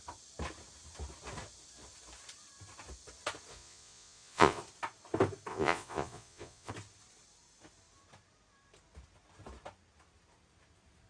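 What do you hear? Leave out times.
Plastic cassette tape cases clacking and knocking as they are lifted out of a cardboard box and stacked onto wooden shelves. The clicks come in irregular clusters with short quiet gaps between.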